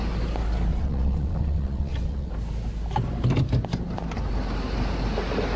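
Ryko Radius HT touchless car wash spraying high-pressure water onto the car, heard from inside the cabin over a steady low hum. The spray thins out in the middle and returns near the end. A few sharp knocks come about three to four seconds in.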